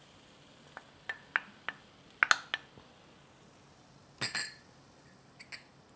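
Kitchenware clinking: a ceramic bowl and utensils knocking against a stainless steel pan as coconut milk and cream are poured and scraped in. A quick run of sharp clinks in the first half, a heavier double knock past the middle, and two faint clinks near the end.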